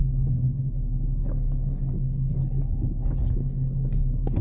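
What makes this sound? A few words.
car interior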